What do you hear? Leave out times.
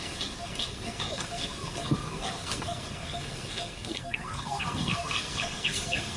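Birds chirping outdoors.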